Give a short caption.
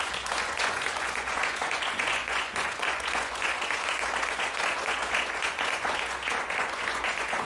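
Audience applauding: dense clapping that starts right after the final piano chord.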